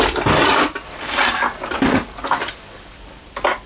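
Objects being handled and shifted on a wooden shelf: a few irregular knocks and scrapes, loudest in the first second.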